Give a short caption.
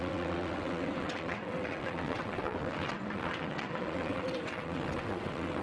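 JCB tracked excavator working: its diesel engine runs steadily under load with a steady whine, while the bucket scrapes through rocky soil and stones clatter and knock.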